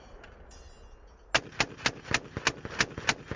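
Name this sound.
machine gun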